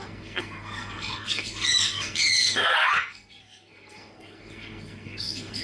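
Blue-and-yellow macaw giving two loud, harsh squawks: a short one about two seconds in and a longer one right after.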